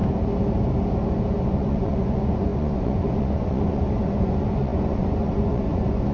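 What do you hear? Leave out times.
Crane engine running steadily at an even speed, a low drone with a hum, heard from the operator's cab.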